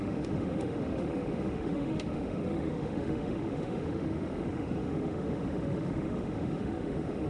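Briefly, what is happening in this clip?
Cabin noise of an Airbus A319-112 on its takeoff run and initial climb: its CFM56 turbofan engines run steadily at takeoff power over the rumble of the airframe.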